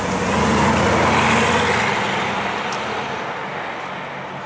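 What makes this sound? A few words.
car engine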